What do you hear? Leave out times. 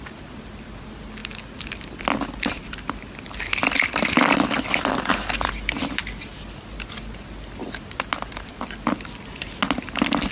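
A knife blade cutting through a bar of soap scored into cubes.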